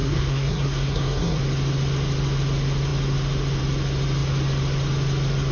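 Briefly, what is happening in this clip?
Helicopter in flight: a loud, steady drone of rotor and engine, with a strong low hum that holds one pitch throughout.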